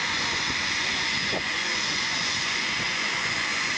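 Eurofighter Typhoon's twin jet engines running as it rolls along the runway: a loud, steady jet whine with a strong high tone over a broad rush.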